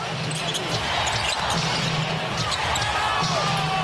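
Steady basketball arena crowd noise during live play, with a ball bouncing on the hardwood court.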